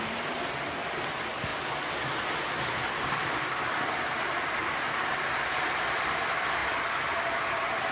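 Several O scale model trains running on three-rail track: a steady rolling clatter of metal wheels on rail, with a thin steady hum underneath.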